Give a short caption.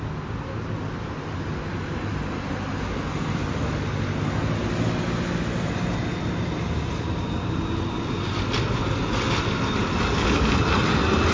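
A low-floor tram passing close by.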